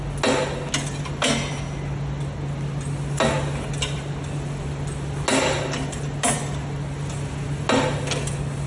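Foot-operated SS-16 sheet-metal shrinker stretcher clacking six times at uneven intervals as its jaws close on the metal with each pedal stroke. Each clack is sharp and metallic, with a short ringing tail.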